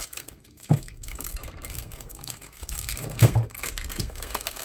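Clear plastic wrap crinkling and crackling as it is peeled by hand off a new speedcube, with a couple of soft handling knocks about a second in and again near three and a half seconds.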